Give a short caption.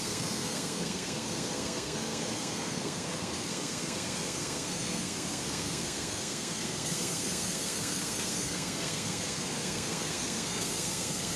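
Steady machinery noise of a wood-panel assembly conveyor line running.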